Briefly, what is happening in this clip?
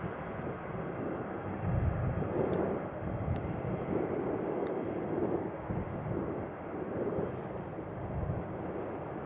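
Boeing 747 freighter's jet engines running as it moves along the ground: a steady, broad engine noise that swells and eases slowly.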